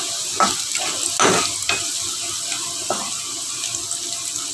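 Shallots, garlic-candlenut paste and galangal sizzling in hot oil in a wok while a metal spatula stirs and scrapes them, with a few sharp clicks of the spatula against the pan, the loudest about one and a half seconds in.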